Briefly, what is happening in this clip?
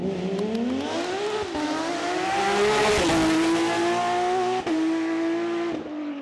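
Rally cars on a tarmac stage passing one after another, engines revving hard and falling back through gear changes, with tyres squealing as they slide through corners.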